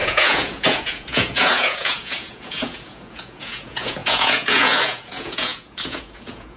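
Cardboard cartons being handled and folded during packing: irregular crackling and scraping, louder for a stretch of about half a second around the middle.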